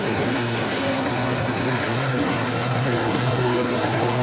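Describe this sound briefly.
A field of dirt-track modified race cars running at speed around the oval. Several V8 engines blend into a loud, continuous drone, with the pitches wavering up and down as cars go through the turns and pass.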